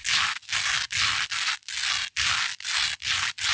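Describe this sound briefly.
Hook-and-loop fastener (Velcro).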